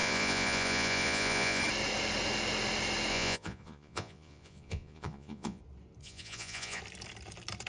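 Countertop blender running at full speed, pureeing boiled tomatillos, jalapeño, avocado and cilantro into salsa: a loud steady whir with a thin whine that drops out about one and a half seconds in. The motor switches off abruptly about three seconds in. A few sharp clicks and knocks follow, then thick salsa pouring from the jar into a bowl near the end.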